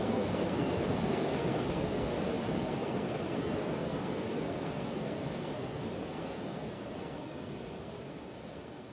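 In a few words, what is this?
ocean waves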